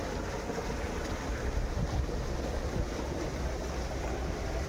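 Steady rushing of water from a pipe outlet pouring into a shallow irrigation channel and flowing along it, with a low wind rumble on the microphone.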